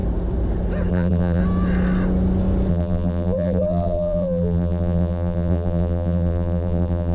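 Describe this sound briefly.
The 1996 Lexus SC300's turbocharged 2JZ-GTE inline-six, heard from inside the cabin, climbs in revs at full throttle in a fourth-gear pull with a rushing noise.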